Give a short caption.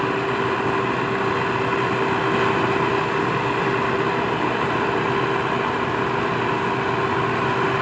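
A Komatsu PC120-5 hydraulic excavator's diesel engine runs steadily under working load as it swings and dumps soil into a truck. A constant hum-like tone rides over the engine.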